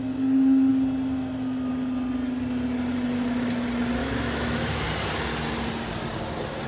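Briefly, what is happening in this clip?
Level-crossing barrier's hydraulic power-pack motor raising the booms: it spins up with a short rising whine, runs as one steady hum.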